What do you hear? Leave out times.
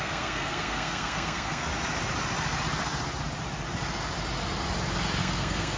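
A convoy of Tata trucks hauling combine harvesters drives past, their diesel engines and tyres making a steady rumble.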